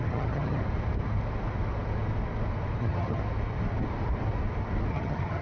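A car driving, with a steady low rumble of road and engine noise. There is a single thump a little over half a second in.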